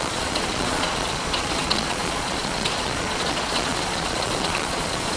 Vila de Gràcia, Barcelona, Spain - Rain 02
Rain recorded from window.
2 September 2015, ~10:00